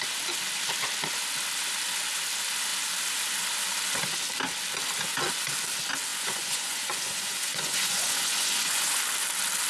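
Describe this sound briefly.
Toothfish steak and sliced onion sizzling in a frying pan, the soy sauce around them bubbling, with sharp clicks and scrapes of a metal spoon and spatula against the pan as the sauce is spooned over the fish. The sizzle jumps in loudness at several points.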